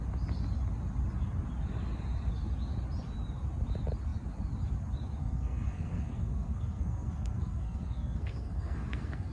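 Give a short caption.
Outdoor park ambience: a steady low rumble with scattered short, high bird chirps.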